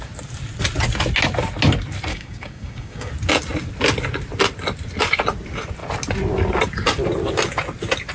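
A man biting into and chewing a meatball musubi of sticky rice, meatballs and nori: faint, irregular wet mouth clicks, picked up close by a clip-on microphone.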